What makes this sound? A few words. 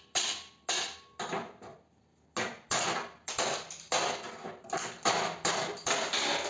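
hammer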